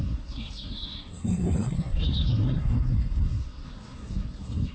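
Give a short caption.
Small birds chirping at intervals over an uneven low rumble.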